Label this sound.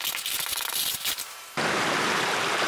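marker, water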